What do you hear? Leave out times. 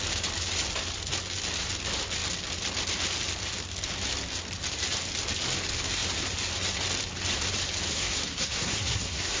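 Heavy rain beating on a moving car's roof and windshield, heard from inside the car, a steady dense hiss with a constant low rumble underneath.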